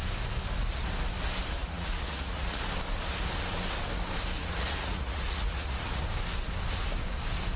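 Wind rushing and buffeting on the microphone, with the steady rush of a small launch moving over the water.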